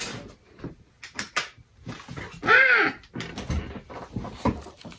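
Scattered clicks and rustles of small objects being handled. About two and a half seconds in comes one short call whose pitch rises and then falls; it is the loudest sound here.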